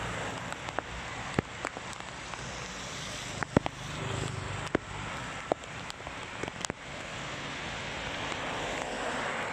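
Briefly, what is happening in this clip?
Steady hiss of heavy rain and runoff on a wet road, with cars passing and scattered sharp ticks.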